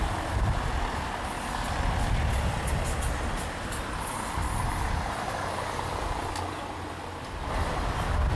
alter Meßplatz, Mannheim - Kasimir Malewitsch walk, eight red rectangles
skating, playing, sun, wind, clouds